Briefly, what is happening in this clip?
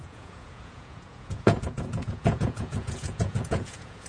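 Garlic cloves being pounded with the butt of a kitchen knife's handle.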